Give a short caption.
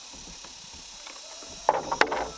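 Water sloshing and splashing against a bamboo raft on a pond as a person shifts her weight on it, in several separate bursts.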